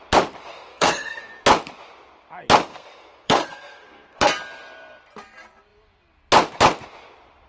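Handgun shots fired one after another, about eleven in all, at an uneven pace with two quick double shots in the second half. Some shots are followed by the ringing clang of a struck steel target plate.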